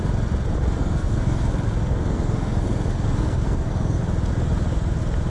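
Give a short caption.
Royal Enfield Classic 350's single-cylinder engine running steadily at an even cruising pace, with a constant rush of wind and road noise over it.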